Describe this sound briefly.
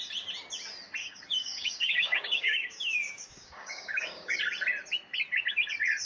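A mix of songbirds in an aviary chirping and singing at once, a dense, unbroken chorus of short overlapping chirps and whistles.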